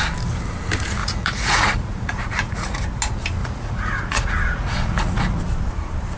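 Sharp clicks and short scraping rubs as the shift cable ends are worked into a short shifter box, a tight fit for the cable clip. A crow caws a couple of times about four seconds in.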